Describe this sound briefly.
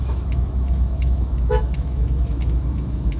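Slow stop-and-go road traffic heard from inside a car: a steady low engine and road rumble, with several short horn toots from the vehicles and motorcycles around it.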